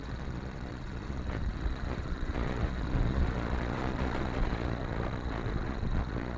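Yamaha XT250 single-cylinder four-stroke engine running as the bike rides along, with wind rushing over the handlebar-mounted camera's microphone.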